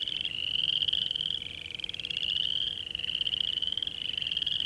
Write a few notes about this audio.
Spring peepers (chorus frogs) announce the beginning of spring. I sat on the side of the levee and recorded these frogs about 250 feet away from their seasonal pond. From prior experience I knew if I got any closer they would cease calling. As a result, there are also the sounds from the nearby concrete plant, birds circling overhead, planes and traffic.